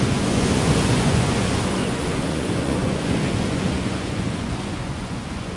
Nantian Coast Water Park, 台東縣達仁鄉 - On the coast
On the coast, Chicken crowing, Bird cry, Sound of the waves
Zoom H2n MS+XY
Taitung County, Daren Township, 台26線, 28 March 2018, ~08:00